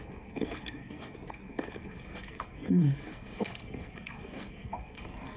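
A person chewing and biting into a mouthful of fruit salad, with small wet crunches and clicks. About three seconds in comes one short hum of the voice, falling in pitch.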